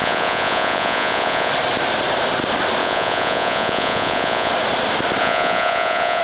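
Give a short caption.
ČD class 460 electric multiple unit running at speed, heard from on board.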